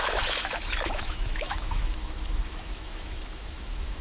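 Water lapping and splashing around a small fishing boat over a steady low rumble, with a few short splashy sounds in the first second or so.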